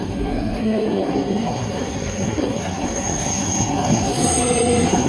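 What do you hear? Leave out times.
JR West 225/223-series electric commuter train pulling out of the station: the traction motors whine and rise slowly in pitch as it gathers speed, while the wheels rumble and squeal on the rails as the cars go by.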